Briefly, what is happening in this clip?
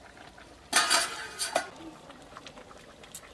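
Steel plate lid and metal spoon clanking and clinking against a metal cooking pot while thick khichuri is stirred.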